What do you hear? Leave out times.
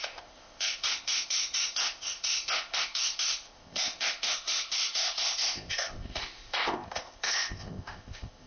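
Hammer tapping new bronze pedal bushings into the pedal shaft tube of a Porsche 912 pedal cluster, metal on metal. It starts with scattered taps.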